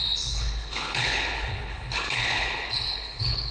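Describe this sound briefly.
A squash rally.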